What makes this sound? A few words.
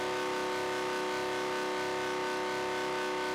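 goal horn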